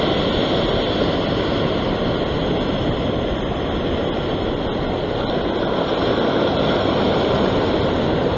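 Steady rush of sea surf washing over a rock platform, with wind on the microphone.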